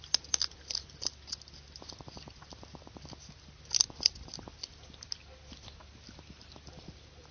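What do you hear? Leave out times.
Hedgehog chewing and crunching dry cat food kibble: a fast run of small, faint crunches.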